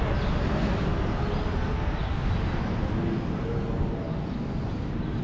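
Wind blowing across the microphone, a steady low rumble, over outdoor street noise.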